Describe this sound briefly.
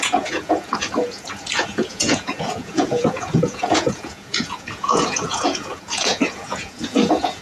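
A person eating close to the microphone.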